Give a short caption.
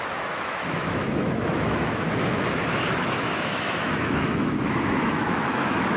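Heavy rain pouring steadily during a thunderstorm.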